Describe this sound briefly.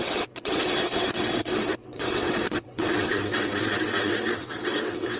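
Drill press running with a hole saw cutting through the wall of a square steel tube.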